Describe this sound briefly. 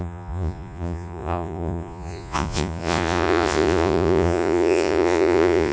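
Ropeway gondola cabin and station machinery.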